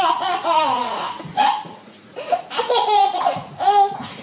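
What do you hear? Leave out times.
A baby laughing in repeated bursts, each laugh rising and falling in pitch.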